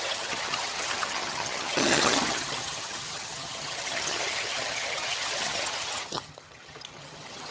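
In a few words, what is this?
sea waves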